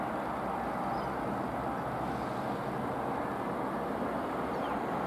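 Ferrotramviaria ELT 200-series electric multiple unit approaching slowly on the rails, a steady running noise with a faint steady hum.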